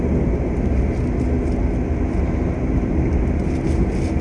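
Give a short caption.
Moving car heard from inside the cabin: a steady low rumble of engine and tyre noise on the road.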